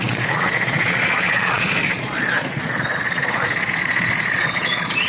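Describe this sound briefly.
Frogs calling in a chorus: long pulsing trills that swell and fade one after another.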